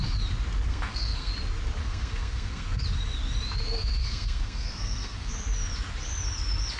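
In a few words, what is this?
bird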